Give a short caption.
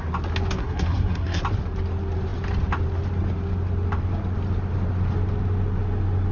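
Motorhome engine running steadily under load on a long uphill climb, heard from inside the cab as a constant low drone.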